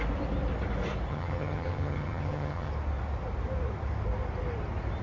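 A dove cooing: a slow series of soft, low notes, some with a slight bend in pitch, over a low steady rumble.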